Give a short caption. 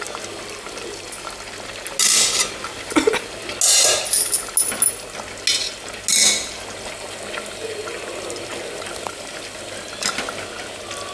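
Steel ladle clinking and scraping against an aluminium pot while stirring curry.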